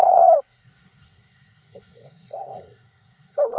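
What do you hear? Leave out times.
Spotted dove cooing.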